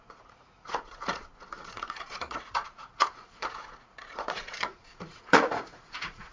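Cardboard trading-card box being handled and opened: scattered light scrapes, taps and clicks as the sleeve is slid apart and the inner box is moved, with a sharper knock about five and a half seconds in as a box is set down on the table.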